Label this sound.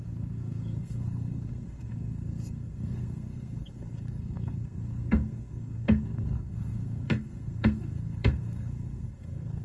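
cat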